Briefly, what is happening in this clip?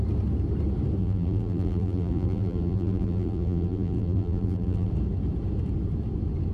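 Boeing 777-300ER landing, heard from the cabin.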